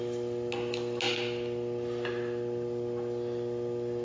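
Steady electrical hum in a machine shop, with a few light metallic clicks and taps as a milling-machine vise stop is handled and adjusted, the sharpest click a little over a second in.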